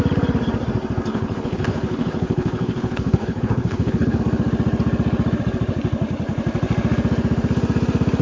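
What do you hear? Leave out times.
Small motorcycle engine running as the bike rides along a dirt track, its note dipping briefly several times and picking up again.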